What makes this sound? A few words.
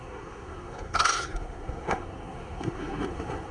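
camping stove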